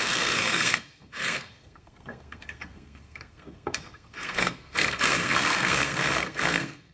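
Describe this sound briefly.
Cordless power tools running bolts into a motor mount, their motors whining steadily.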